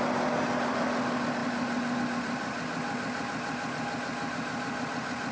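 Perkins diesel engine of a Hyster H12.00XL forklift running steadily at low revs, with a steady hum that stops about two seconds in while the forks are lowered.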